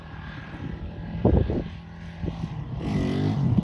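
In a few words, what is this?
motorcycle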